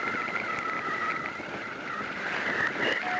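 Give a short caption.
Strong wind rushing over the microphone, with a steady whistle of two notes that waver slightly in pitch.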